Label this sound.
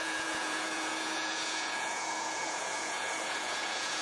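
hair dryer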